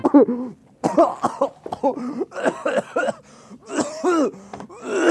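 A man's voice making a rapid series of short, strained cough-like sounds, several a second.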